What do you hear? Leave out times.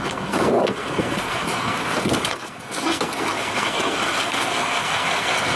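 A motor vehicle's engine running steadily, broken by a few sharp knocks and brief dips in level.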